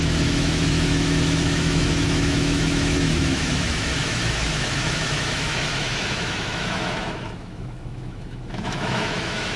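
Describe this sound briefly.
Rinse water from a Kondor touchless car wash spraying over a minivan, heard from inside the vehicle as a steady hiss.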